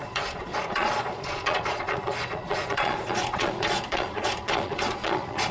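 Hand ratchet with a 14 mm socket clicking in short irregular strokes, a few clicks a second, as it runs new locking nuts onto the exhaust pipe's flange studs; a couple of louder knocks stand out about a half and two and a half seconds in.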